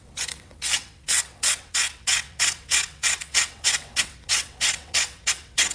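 Ratchet wrench with an Allen bit clicking steadily, about three clicks a second, as it backs out the banjo bolt on a motorcycle's front brake caliper.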